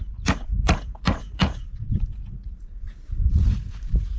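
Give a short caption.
A steel hammer drives nails into rough wooden planks to build a door.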